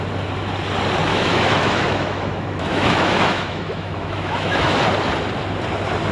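Water washing and splashing in surges about every second and a half, with wind buffeting the microphone and a steady low hum underneath.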